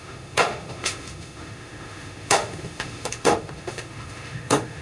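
A forged steel cleaver chopping through green stalks and striking the wooden chopping block beneath: four sharp chops, unevenly spaced, with a faint tap near the end.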